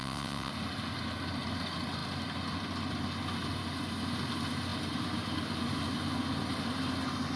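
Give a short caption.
Yanmar combine harvester's diesel engine and threshing machinery running steadily while cutting rice, growing slowly louder as the machine comes closer.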